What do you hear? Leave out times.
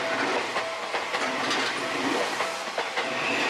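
Seibu 001 series Laview electric limited express passing close by, its wheels clattering over the rail joints.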